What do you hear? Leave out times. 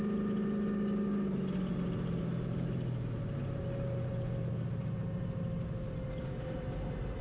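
Turbocharged LS V8 of an S10 drag truck at full throttle, its revs climbing and dropping back several times through gear changes.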